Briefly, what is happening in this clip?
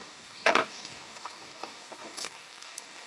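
Rustling and a few sharp knocks as a largemouth bass is handled from a landing net onto a plastic measuring board with gloved hands.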